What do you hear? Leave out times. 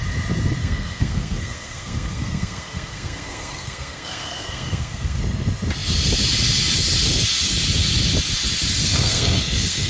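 Two small steam locomotives, D 140 and F 13, coupled together and moving slowly over the track and points. A low rumble and clanking of wheels on rail starts things off.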